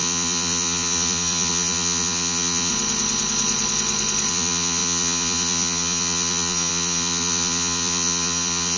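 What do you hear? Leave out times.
CRS708D common rail diesel test bench running steadily: drive motor and high-pressure pump with a high whine on top.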